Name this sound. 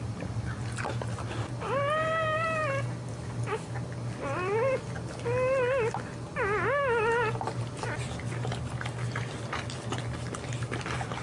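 puppy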